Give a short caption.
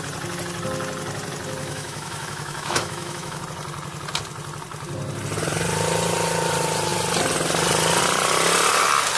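Loncin 125 motorcycle's single-cylinder four-stroke engine idling steadily.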